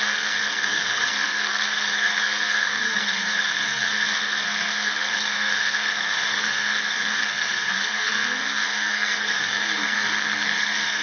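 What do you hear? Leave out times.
CNC router spindle running steadily with a high whine while its small end mill engraves letters into a wooden board.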